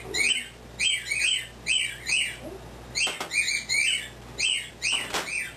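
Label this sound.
bird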